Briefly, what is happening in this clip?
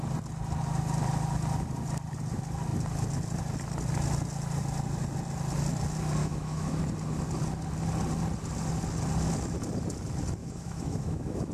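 Motorcycle engine running steadily at an even low pitch while riding along, with a constant hiss of riding noise over it.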